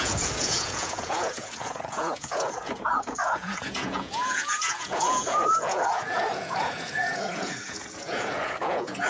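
A dog barking and whimpering, with a run of short rising whines in the middle.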